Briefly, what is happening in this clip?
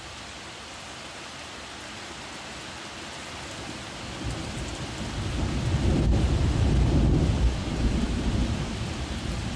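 Steady rain falling on trees.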